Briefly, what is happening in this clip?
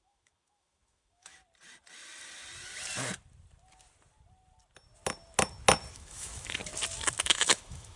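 Hammer driving nails into a spruce stump to fasten sticks to a carved nest box.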